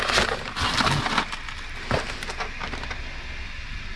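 Rustling and crinkling of plastic food packaging and cardboard as packages of meat are handled and shifted in a box, in a few short sharp strokes, over a steady low rumble.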